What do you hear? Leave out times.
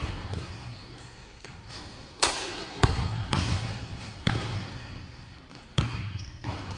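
Basketball bouncing on a hardwood gym floor and being passed and caught: a string of irregular thuds, each echoing in the large gym.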